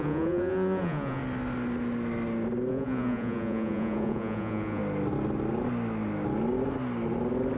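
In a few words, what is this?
buggy engine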